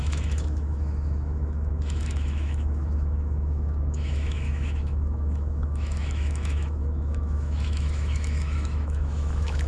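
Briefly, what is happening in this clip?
A hooked fluke (summer flounder) being played up to the boat.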